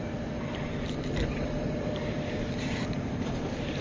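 Boat engine running steadily, with a knock about one and a half seconds in and a few brief rattles close by.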